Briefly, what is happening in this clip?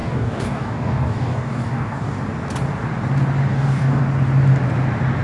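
Road traffic: a steady low rumble of cars going by.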